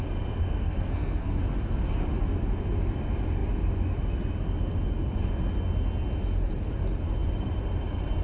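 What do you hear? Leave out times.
Steady low rumble and hiss of harbour ambience, with faint thin high whining tones over it.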